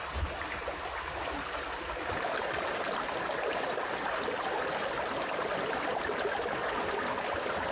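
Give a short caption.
Shallow rocky forest stream trickling steadily, with scattered splashes and knocks of footsteps wading through the water.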